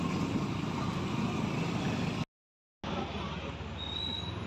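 Motorcycle on the move: steady engine and road noise with wind on the microphone. The sound cuts out completely for about half a second midway, and a brief high tone comes near the end.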